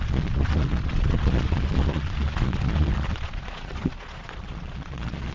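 Wind buffeting the microphone: loud, gusty noise heaviest in the low end, easing somewhat about halfway through.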